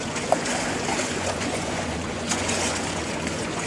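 Rescue boats' outboard engines running low at idle under a steady rush of water and wind noise, with one short sharp sound about half a second in.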